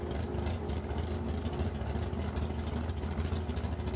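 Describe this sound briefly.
A 1967 Dodge Coronet drag car's engine idling with a steady rumble.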